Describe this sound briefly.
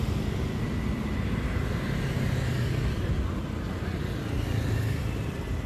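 City road traffic: motorcycles and cars passing, a steady low rumble that swells several times as vehicles go by.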